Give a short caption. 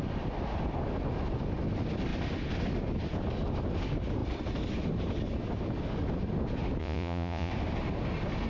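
Express train's coaches running at speed: loud, steady running noise with the wheels clattering over rail joints and points, heard from an open coach door.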